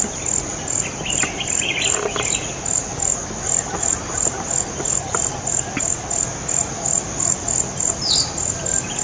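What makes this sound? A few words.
insect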